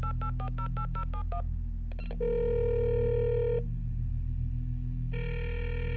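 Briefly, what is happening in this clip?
A telephone call going through over a low steady drone: a click and a short tone, a quick run of touch-tone dialing beeps.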